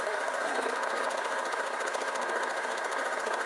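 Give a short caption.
Brother Innov-is VQ4 computerized sewing machine stitching an automatic buttonhole with its buttonhole foot.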